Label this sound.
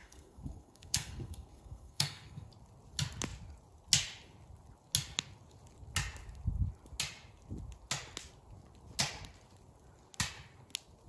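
footsteps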